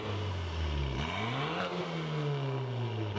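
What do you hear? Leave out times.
BMW F10 528i running through an aftermarket Fi Exhaust with a catless downpipe and valved cat-back muffler, heard at its quad tailpipes.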